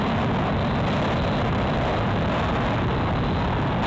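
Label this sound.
jet engine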